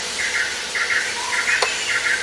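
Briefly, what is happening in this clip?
Forest insects and a bird.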